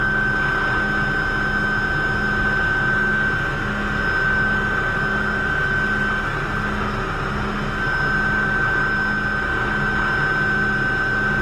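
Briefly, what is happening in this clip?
McDonnell Douglas MD500C (Hughes 369HS) helicopter heard from inside its cockpit: a steady high turbine whine over a pulsing lower drone from the rotor system.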